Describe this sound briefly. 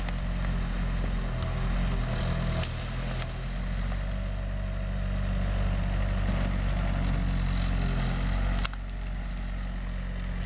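Skid-steer loader's engine running steadily as the machine works.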